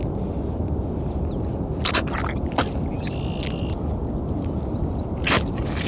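Baffin rubber boots squelching and sucking in wet mud as a foot is lifted and set down, a few separate squelches about one and a half, two and a half and five and a half seconds in.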